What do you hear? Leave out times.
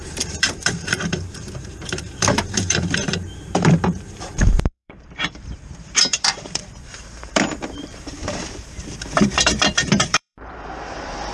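Hand tools and metal parts clinking, tapping and scraping during work on a car's engine mount and gearbox: a run of short, sharp metallic clicks and knocks.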